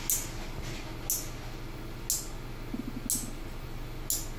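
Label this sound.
relay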